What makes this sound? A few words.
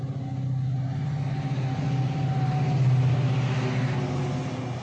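diesel locomotive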